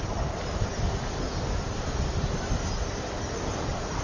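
Low, unsteady outdoor background rumble with no distinct event.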